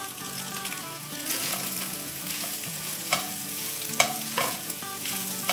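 Silicone spatula stirring and scraping scrambled eggs, minced meat and potatoes around a hot nonstick frying pan, with a faint sizzle. A few short clicks of the spatula against the pan come in the second half.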